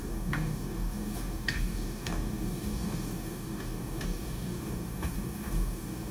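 Spoon stirring a pot of ham and sofrito, tapping and scraping against the pot in irregular light clicks.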